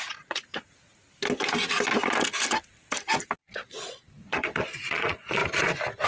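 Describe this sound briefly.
Split bamboo slats clattering and knocking against each other and against the bamboo frame as they are handled and laid in place.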